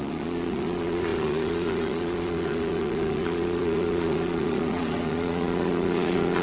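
Steady machine hum with several even tones, from a powered-up Doosan Mynx CNC vertical machining centre standing idle with its control switched on.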